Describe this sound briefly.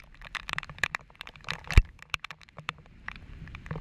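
Raindrops and waterfall spray striking a GoPro Hero 4's waterproof housing in dense, irregular taps, over a steady hiss of falling water.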